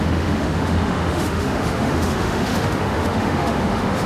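City street ambience at a busy intersection: a steady low hum of traffic, with faint voices of passersby and a few light ticks.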